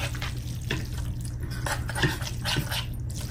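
Sauced ramen noodles being cut with a knife and lifted with a fork on a wooden cutting board: faint scattered wet clicks and squelches over a low steady hum.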